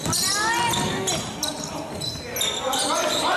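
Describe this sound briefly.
Live basketball play on a hardwood gym floor: the ball bouncing, sneakers squeaking in short rising and falling chirps, and players and spectators calling out, all echoing in the large gym.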